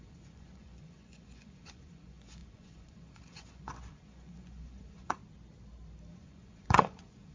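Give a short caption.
Craft knife carving a bar of glitter-coated soap.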